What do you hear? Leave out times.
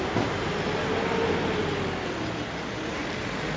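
Street traffic: road vehicles passing close by.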